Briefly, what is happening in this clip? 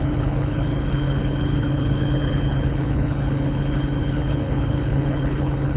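Helicopter in flight heard from inside the cabin: a steady, loud drone of engines and rotor, with a constant low hum and several steady higher tones above it.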